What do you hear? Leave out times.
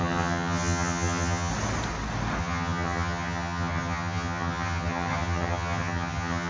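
Tunnel car wash at work: rotating foam brushes spinning against a soapy car over a steady wash of water spray and machinery hum.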